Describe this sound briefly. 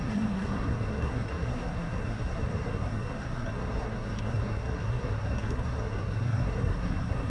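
Car engine idling with a steady low rumble.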